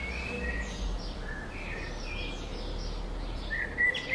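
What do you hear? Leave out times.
Many small birds chirping, short quick calls overlapping without a break.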